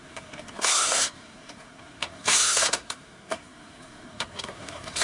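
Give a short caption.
Cordless drill-driver with a T-15 Torx bit backing small screws out of a plastic instrument-cluster cover: four short whirring runs, each rising in pitch as the motor spins up, with small clicks between them.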